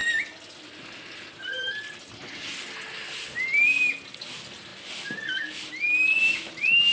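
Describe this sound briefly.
Caged friarbirds (koak) giving a loose series of short, clear whistled notes, most of them rising, spaced through the whole stretch.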